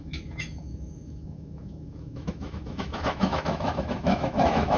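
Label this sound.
pizza cutter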